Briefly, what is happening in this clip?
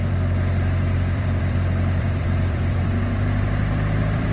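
Old forklift's engine running steadily as it drives up and raises a Jeep's front wheel on its forks.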